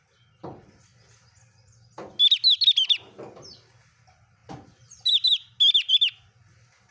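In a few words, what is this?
songbird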